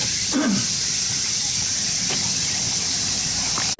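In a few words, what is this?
water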